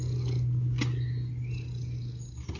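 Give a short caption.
Ginger cat purring steadily while being scratched behind the ear, with a few light clicks.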